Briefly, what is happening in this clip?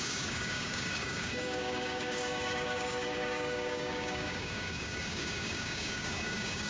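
Diesel-hauled freight train passing over a grade crossing.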